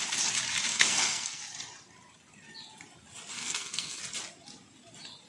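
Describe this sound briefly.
Leaves and vines rustling as they are pushed and handled, in three bursts.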